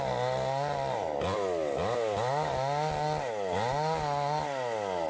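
Two-stroke chainsaw cutting through a felled tree trunk at full throttle, its engine note sagging under load and picking up again about once a second as the chain bites into the wood.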